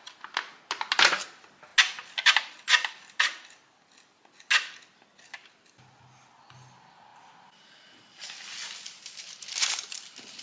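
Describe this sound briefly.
Handling noises.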